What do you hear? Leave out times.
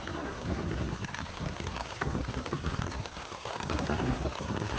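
Heavy rain falling steadily: a dense hiss of drops with uneven low rumbling underneath.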